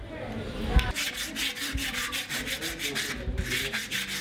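A small carved wooden piece being hand-finished by abrasion: quick, even rubbing strokes at about five a second. A single knock about a second in starts them, and they pause briefly near the end.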